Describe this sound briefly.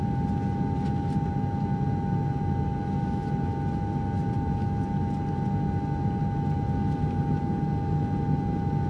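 Jet airliner cabin noise in flight: a steady rumble of engines and airflow with a steady mid-pitched tone on top.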